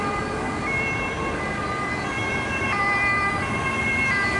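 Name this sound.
siren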